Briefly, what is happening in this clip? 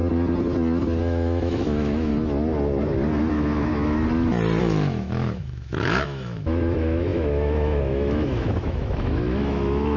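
Yamaha Ténéré 700's parallel-twin engine under way off-road, revving up and down again and again as the rider works the throttle and gears.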